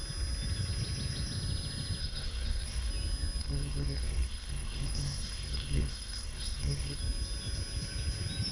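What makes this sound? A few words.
ambient noise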